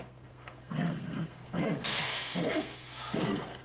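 A mare in labour with a breech foal, groaning several times and giving one long breathy blow about two seconds in.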